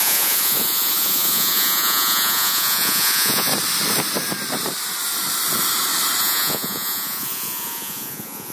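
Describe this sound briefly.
Wren Super Sport model jet turbine running on the ground.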